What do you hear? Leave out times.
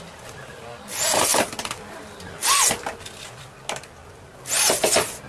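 Corded electric drill-driver driving small screws into a laminated cabinet panel to fix metal fittings.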